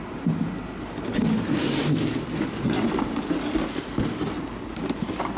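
Cardboard shoe box being handled as its lid is lifted open: light knocks and taps, with a short rubbing scrape of cardboard about two seconds in.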